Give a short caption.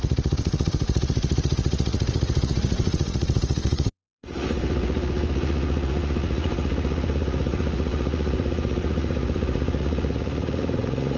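KTM 390 single-cylinder engine breathing through an aftermarket Akrapovic exhaust on a dynamometer run. It holds a steady pitch with a few brief dips.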